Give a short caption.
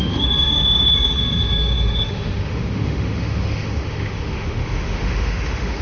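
Outdoor traffic ambience with a steady low rumble as a taxi minibus drives up and stops.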